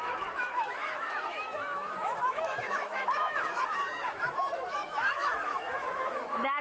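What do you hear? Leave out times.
A crowd of voices, many of them children's, chattering and calling over one another.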